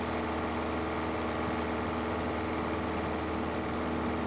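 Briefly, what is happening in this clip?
Piper PA-28-181 Archer's four-cylinder Lycoming O-360 engine and propeller heard from inside the cockpit.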